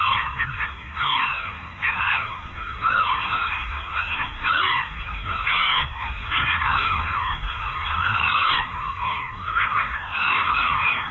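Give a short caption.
A flock of seagulls calling, with many short, overlapping cries that glide in pitch.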